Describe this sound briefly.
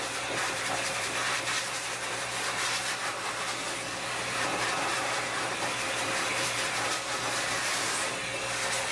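Forced-air dog grooming dryer running steadily, its air rushing out of a corrugated hose onto a wet dog's coat, with a steady tone under the rush. The sound shifts a little as the nozzle is moved over the coat.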